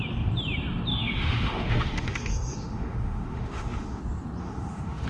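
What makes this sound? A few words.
fish splashing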